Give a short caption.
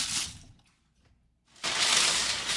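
Clear plastic bag crinkling and rustling in bursts as a full-size football helmet is handled and worked out of it, with two short quiet gaps.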